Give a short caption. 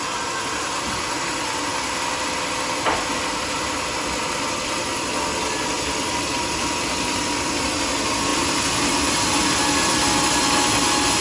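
Homemade band sawmill's blade cutting through a teak log.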